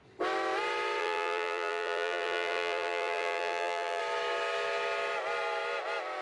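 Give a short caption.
Shay geared steam locomotive's chime steam whistle blowing long blasts.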